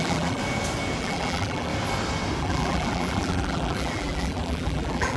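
Steady hiss of rain falling outside an open shelter, with a few light knocks near the end.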